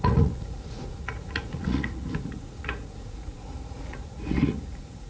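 Metal clicks and knocks as the rotor and shaft assembly of a sliding-vane pump, blades and drive pins fitted, is set down inside the cam in the pump casing. The loudest knock comes about a third of half a second in, followed by lighter ticks and a short dull rubbing sound near the end.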